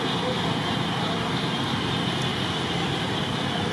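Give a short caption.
Steady outdoor background noise, a constant even hiss.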